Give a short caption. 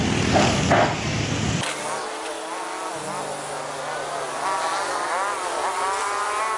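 Motorcycle ride in city traffic: the engine and road noise buried under heavy wind rush on the microphone.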